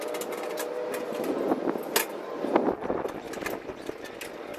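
Metal parts of a flat-packed fire pit grill clinking and knocking as they are handled, with two sharper clanks about two and three seconds in, over a steady low hum.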